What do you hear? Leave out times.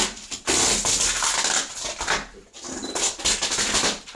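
Packing tape being torn and peeled off a cardboard box in three long, rasping pulls, with cardboard scraping under the hands.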